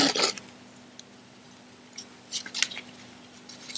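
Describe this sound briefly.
Small household objects handled by hand on a wooden tabletop.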